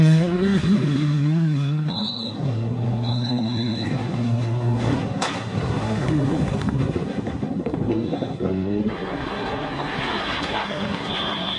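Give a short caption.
Mitsubishi Lancer rally car's turbocharged four-cylinder engine revving hard, its pitch rising and falling again and again through gear changes as the car passes on a special stage, with a few short high-pitched squeals.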